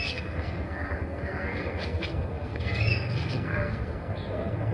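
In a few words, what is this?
bird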